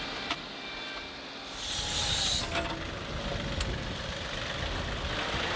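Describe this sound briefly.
John Deere 2038R compact tractor's diesel engine running as its front loader bucket digs and scrapes dirt in a trench.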